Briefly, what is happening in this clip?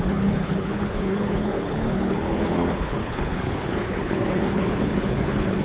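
Street traffic: vehicle engines running and passing close by over a steady wash of road noise.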